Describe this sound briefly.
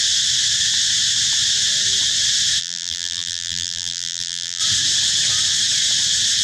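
Loud, steady high-pitched insect chorus, as of cicadas or crickets.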